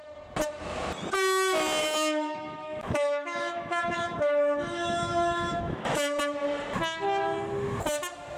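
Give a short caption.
Horns of several British trains, among them a Freightliner Class 66 diesel locomotive, sounding many two- and multi-tone blasts: mostly short toots switching between pitches, some longer held notes.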